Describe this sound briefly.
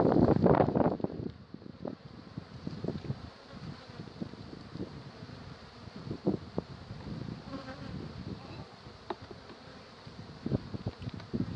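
Honeybees buzzing around an opened hive, with scattered knocks and clicks from frames and hive boxes being handled.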